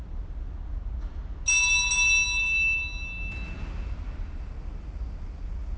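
Sacristy bell rung once as the priest and servers set out, marking the start of Mass: a bright clang that rings on and fades over about a second and a half, over a low steady room hum.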